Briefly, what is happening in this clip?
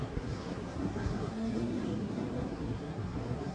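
Wind buffeting the microphone over the low rumble of harbour tugboats' engines and churned water as they work an amphibious assault ship off the pier.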